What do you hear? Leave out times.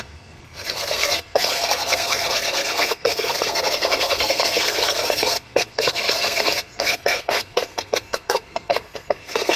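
A few scattered light clinks.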